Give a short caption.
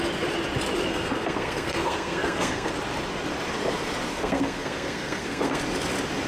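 Heritage wooden passenger coaches rolling past close by: a steady rumble of steel wheels on the rails, with frequent irregular clicks and knocks as the trucks cross rail joints.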